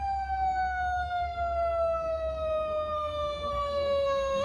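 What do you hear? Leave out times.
Fire engine siren rising quickly in pitch.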